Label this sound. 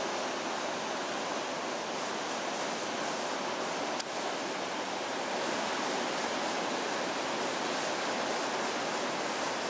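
river rapids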